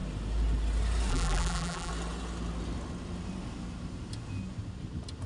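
A large truck passing close alongside the car, heard from inside the cabin: a low rumble with a hum that swells about half a second in and fades over the next two seconds, leaving the steady running of the car and traffic.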